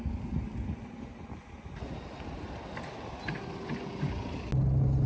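Low vehicle rumble with wind on the microphone and scattered light clicks. Near the end it switches suddenly to a loud, steady low hum of a running vehicle.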